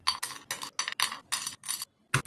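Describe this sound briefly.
Kitchen prep sounds in quick succession: an onion sliced on a mandoline slicer in rapid, even strokes.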